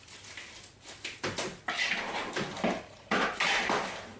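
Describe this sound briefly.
Homemade glue slime being stretched and kneaded by hand, making sticky squelches and crackles.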